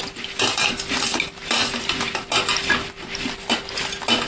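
Salted tender mangoes tumbling from a ceramic pickle jar into a stainless-steel mesh strainer over a steel bowl: a run of irregular knocks and clatters of fruit, jar and steel, the loudest nearly two seconds in, over a faint steady hum.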